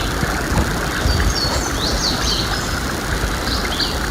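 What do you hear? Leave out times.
Songbirds chirping.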